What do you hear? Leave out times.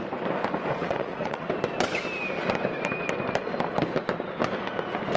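Fireworks set off all over a town at once: an unbroken crackle of firecrackers and rocket bangs, near and far.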